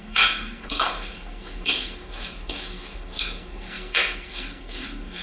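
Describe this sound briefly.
A fork stirring a soft flour-and-water dough in a plastic mixing bowl, scraping with small clicks.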